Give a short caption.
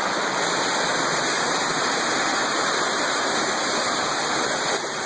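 Waterfall: white water rushing steadily over rocks.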